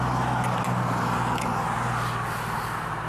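Low steady hum of a motor vehicle's engine running, slowly fading, with a couple of faint light clicks.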